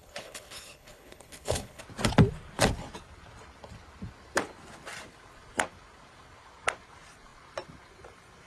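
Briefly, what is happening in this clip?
A meat cleaver chopping a raw whole chicken on a wooden cutting board.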